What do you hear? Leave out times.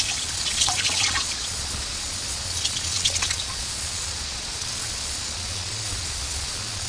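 Water trickling and pouring as hands are rinsed off.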